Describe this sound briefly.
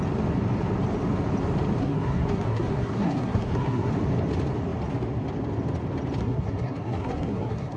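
Steady engine and road noise heard from inside the cabin of a vehicle driving along a paved road.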